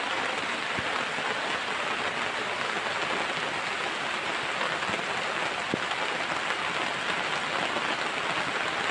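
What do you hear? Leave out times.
Steady rain falling, an even hiss with a few sharp ticks scattered through it.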